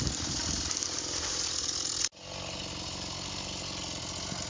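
Chainsaw running while cutting brush. It breaks off abruptly for an instant about halfway through, then runs on, slightly quieter and steadier.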